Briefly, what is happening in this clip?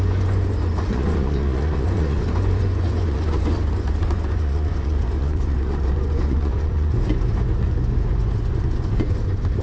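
Rally car engine driven hard along a dirt track, heard from inside the cabin.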